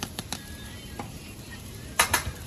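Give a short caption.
Beef burger patties and an egg frying on a flat steel griddle with a steady sizzle. Metal spatulas scrape and tap on the griddle now and then.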